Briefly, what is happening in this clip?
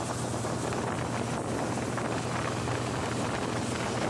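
Tow boat's engine running steadily at speed, a constant low hum, with wind buffeting the microphone and the rush of the churning wake.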